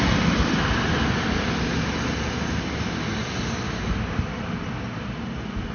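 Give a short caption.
Endeavour diesel railcar set pulling out and passing close by.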